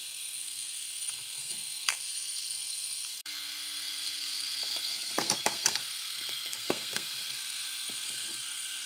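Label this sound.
toy motor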